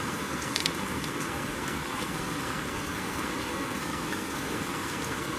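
Heavy rain pouring outside, heard through an open window: a steady hiss, with a faint click about half a second in.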